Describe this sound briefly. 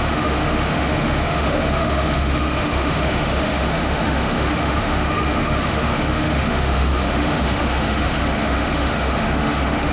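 A tractor-driven thresher running steadily while threshing mustard stalks, powered by a Fiat 480 tractor's diesel engine running under load.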